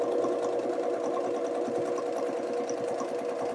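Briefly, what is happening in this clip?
Domestic sewing machine running steadily at speed during free-motion quilting, a continuous motor-and-needle hum.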